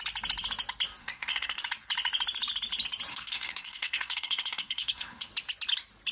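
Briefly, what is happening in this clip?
A cage of budgerigars chattering and warbling in quick, busy chirps as they crowd a seed dish.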